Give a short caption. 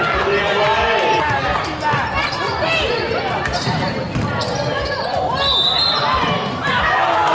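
Basketball dribbled and bouncing on a hardwood gym floor during live play, with sneakers squeaking and players and spectators calling out in the gym.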